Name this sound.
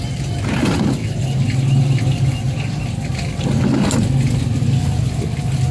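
plant handling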